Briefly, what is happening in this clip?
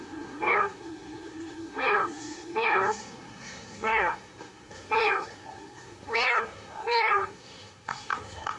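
Indian ringneck parakeet imitating a cat's meow.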